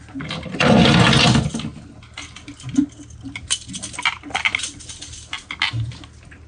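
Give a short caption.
Dive gear being handled on a boat deck.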